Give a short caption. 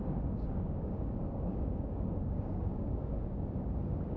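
Steady low rumble of road and engine noise inside the cab of a Dodge Ram 3500 pickup with a Cummins turbo-diesel, driving along.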